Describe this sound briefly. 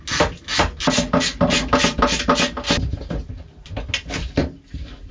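Corrugated plastic drain hose and plastic fittings being handled and pushed together under a boat's galley sink.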